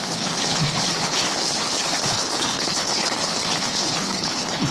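A congregation applauding: steady clapping from many hands.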